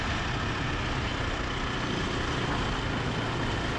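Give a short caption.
KTM 520 dirt bike's four-stroke single-cylinder engine running steadily while the bike is ridden, with noise from the ride mixed in.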